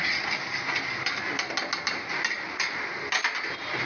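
A metal spatula clinking and scraping against a karahi pan while chicken karahi is stirred: a quick, uneven run of sharp metallic clinks over a steady hiss, dying away just before the end.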